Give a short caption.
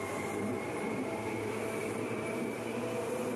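Electric commuter train pulling out of the station: its traction motors give a whine that rises slowly in pitch as it accelerates, over the rumble of wheels on the rails and a steady tone.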